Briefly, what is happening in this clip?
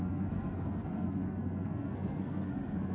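Kubota DC-70 rice combine harvester running steadily as it cuts rice, its diesel engine holding a constant note under load.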